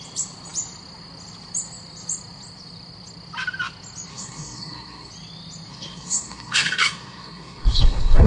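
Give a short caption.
Birds chirping over a steady high insect drone.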